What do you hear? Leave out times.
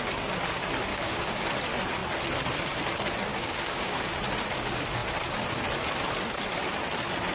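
Steady rain falling.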